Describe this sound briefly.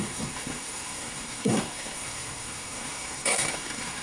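A few separate sharp metal knocks and clinks of a wire spider strainer and pots over a low hiss, as fried eggplant is tipped out of the strainer.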